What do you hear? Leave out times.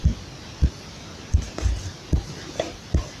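Fingertips tapping and pressing on a phone's touchscreen, picked up through the phone's own microphone: about a dozen faint, irregular taps.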